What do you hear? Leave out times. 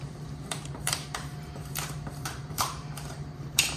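Satin black vinyl wrap film crackling and clicking as it is pressed and worked onto a plastic console trim piece with a handheld squeegee. About a dozen short, irregular crackles.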